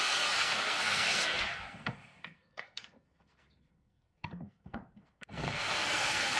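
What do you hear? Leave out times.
A tool working wood.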